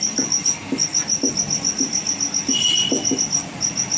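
A cricket chirping in the background: short, even high-pitched pulses about seven a second, in long runs broken by brief pauses. Faint knocks and a short squeak of a marker writing on a whiteboard.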